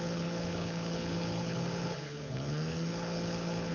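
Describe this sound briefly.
Mitsubishi TL231 23cc two-stroke brush cutter engine running at high revs.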